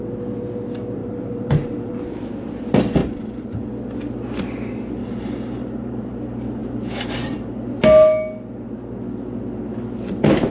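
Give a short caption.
Kitchen cookware and utensils knocking as they are handled and set down: about five sharp knocks.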